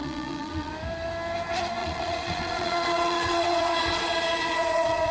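Amewi Princess 960 mm RC yacht's electric motor running at speed on a 4S LiPo: a steady whine whose pitch steps up about a second in. It is loudest a few seconds in as the boat passes close, with a hiss of water spray.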